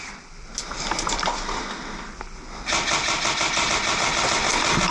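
Airsoft gun firing a rapid string of sharp shots, about seven a second, starting about three seconds in and lasting a little over two seconds, after a few faint scattered clicks.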